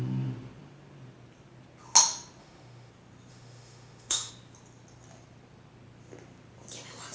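A short murmur of voice at the start, then two sharp, crisp crunches about two seconds apart, the first the loudest: bites into raw carrot sticks. Rustling of movement near the end.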